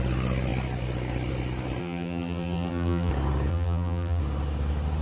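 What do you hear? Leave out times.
A 4x4's engine running under load as it wades along a flooded dirt road, with a wash of water noise under the engine. The engine pitch rises and falls a few times.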